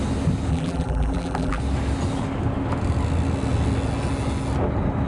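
Boat engine running steadily with a low hum, under a constant rush of wind and water.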